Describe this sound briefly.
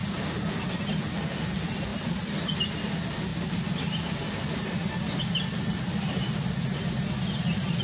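A steady low rumble of a distant vehicle slowly grows louder.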